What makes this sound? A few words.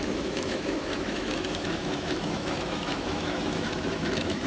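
model train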